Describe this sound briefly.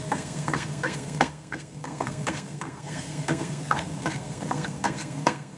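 Minced garlic sizzling in butter and oil in a stainless steel pan, stirred with a metal spatula that scrapes and clicks against the pan many times.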